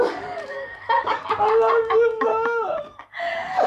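A man and a woman laughing together in broken bursts of giggles and chuckles, just after a long shouted note cuts off at the start.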